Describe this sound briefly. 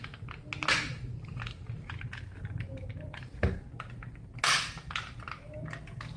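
Plastic toy pistol being worked by hand as its spring and slide are fitted back together: a scatter of small plastic clicks and rattles, with three sharp snaps.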